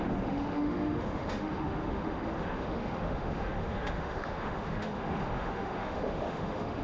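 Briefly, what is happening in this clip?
Steady rushing noise of a moving bicycle ride, with wind on the microphone and a hum of road traffic.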